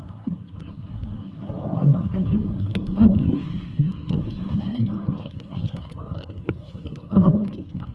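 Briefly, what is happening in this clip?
Muffled underwater sound picked up by a submerged camera: a steady low rush of water, broken by four short, louder surges spread through it.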